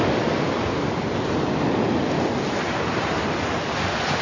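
Ocean surf washing against the rocky shore, a steady rush of water that swells and eases gently.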